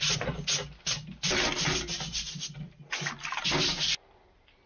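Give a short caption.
Water splashing and sloshing as a wet sponge is worked in a bucket and wiped over fireclay bricks.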